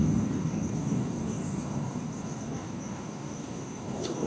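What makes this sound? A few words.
thunder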